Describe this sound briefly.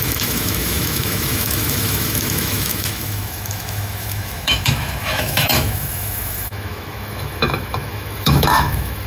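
Potato, capsicum and egg omelette mixture sizzling in hot oil in a frying pan.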